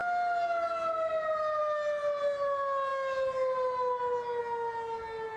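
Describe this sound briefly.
Federal Signal 2001-SRN battery-powered rotating outdoor warning siren sounding a steady tone during a test.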